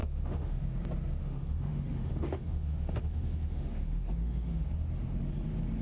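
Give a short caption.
Jeep engine running under load, its revs rising and falling as it climbs and crawls, with a few sharp knocks from the drive. The sound starts abruptly just after a silent moment.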